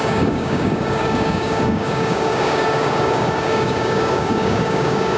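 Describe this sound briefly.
Heavy diesel logging machinery running at a cable-yarding landing: a steady engine whine that changes pitch a few times, with lower rising and falling engine tones beneath.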